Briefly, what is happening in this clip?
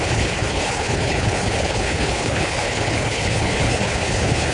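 Steady rushing hiss of flowing river water, even and unbroken.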